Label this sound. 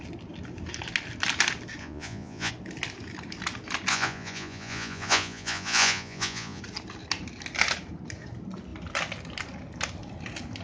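wrapping paper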